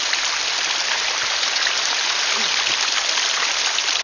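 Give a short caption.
Water trickling and dripping off a seeping rock face in a steady splashing hiss.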